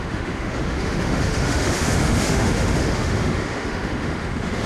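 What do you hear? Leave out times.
Onboard sound of a 1/10 scale RC short course truck lapping an asphalt track, heard from a camera mounted on the truck. A steady rush of wind and tyre noise runs throughout, with a faint whine that rises and falls as the truck speeds up and slows for corners.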